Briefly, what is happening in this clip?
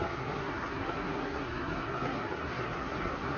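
Hero Glamour motorcycle's 125 cc single-cylinder engine running at a steady cruising speed, mixed with steady wind and road noise from riding at speed.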